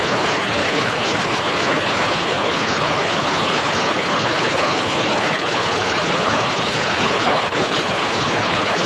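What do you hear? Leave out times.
Steady, unbroken rushing of water, an even hiss that does not change.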